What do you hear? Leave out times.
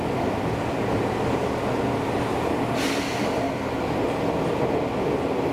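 Seibu Railway electric commuter train running, heard from inside the car: a steady noise of the wheels on the rails and the running gear.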